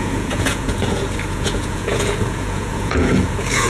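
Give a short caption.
Handling noise of elastic cord being pulled through the holes of a kraft cardboard notebook cover: soft scrapes and rustles of cord and card, with scattered light clicks.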